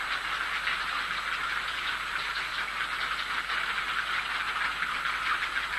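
Grey heron chicks begging at the nest: a continuous chorus of rapid clattering, ticking calls.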